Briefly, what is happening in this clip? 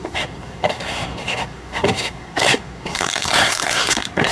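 Clear plastic over-lid of a cup-udon container and a foil topping sachet crinkling and crackling as they are handled, a run of sharp, irregular crackles. There are brief squeaks from the plastic lid rubbing on the table.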